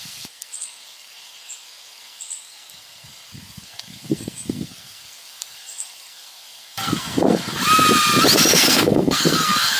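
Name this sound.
cordless drill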